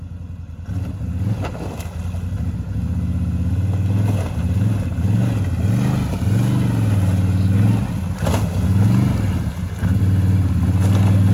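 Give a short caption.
ATV engine revving hard and easing off as the quad spins its wheels through a flooded, ice-covered puddle, throwing up water and breaking the ice.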